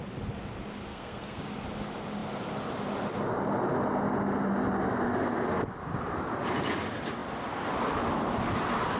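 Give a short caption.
Wind buffeting the microphone over the rumble of an approaching electric express train, the noise swelling as it draws nearer.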